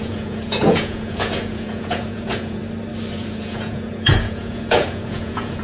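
Kitchen handling sounds: scattered light clicks and knocks, then two sharper knocks about four and five seconds in, over a faint steady hum.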